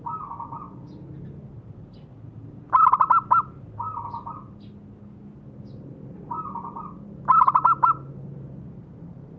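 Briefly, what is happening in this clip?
Zebra dove (perkutut) cooing.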